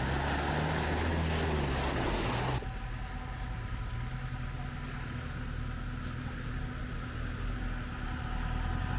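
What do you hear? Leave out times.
Off-road 4x4 engines revving as the vehicles crawl through rough ground, the engine note rising and falling.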